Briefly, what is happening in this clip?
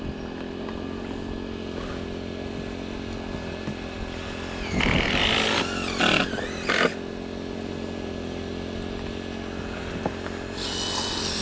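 Leister automatic hot-air roofing welder running steadily as it welds a TPO membrane seam, its blower and drive giving an even motor hum. A few brief clatters break in at intervals.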